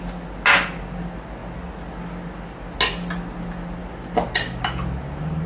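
Metal serving spoon clinking against serving dishes: one sharp clink about half a second in, the loudest, then four lighter clinks over the second half, over a steady low hum.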